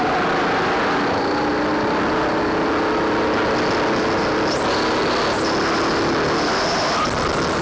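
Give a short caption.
Go-kart engine heard on board at full throttle, rising in pitch as the kart accelerates out of a corner onto a straight, over a steady loud rush of wind noise.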